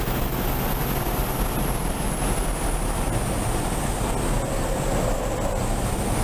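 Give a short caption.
Racing truck's turbo-diesel engine running hard at speed, heard from inside the cab, with heavy road and wind noise. A thin high whine rises and falls several times over the steady rumble.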